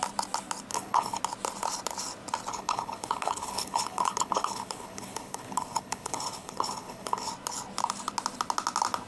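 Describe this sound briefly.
Stir stick scraping the inside of a plastic paint-mixing cup in quick, irregular strokes, working the last of the paint out into a paper strainer.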